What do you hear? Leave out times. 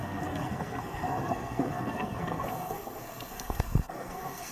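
Scuba diver breathing underwater through a regulator.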